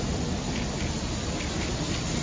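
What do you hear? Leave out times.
LMS Royal Scot class 4-6-0 steam locomotive No. 46115 Scots Guardsman running slowly in with its train of coaches, its wheels and running gear growing steadily louder as it approaches.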